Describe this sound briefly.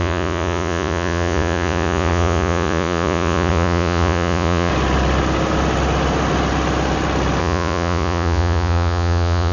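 Belarus 805 tractor's diesel engine running steadily under load as it pulls a loaded trailer through deep mud.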